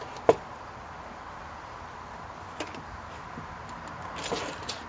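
Hand work measuring and marking a wooden fence picket. A steel tape measure gives one sharp click about half a second in and a lighter click later. A short pencil scratch and another click come near the end.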